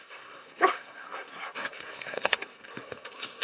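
Dog barking: one sharp, loud bark about half a second in and another burst near the end.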